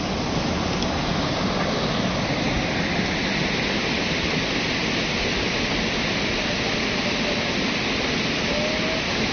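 Steady rushing of a cold lahar, a fast-flowing volcanic mudflow of water and sand, running down a river bed.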